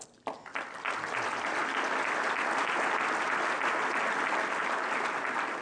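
An audience applauding, starting about half a second in after a brief hush and dying down near the end.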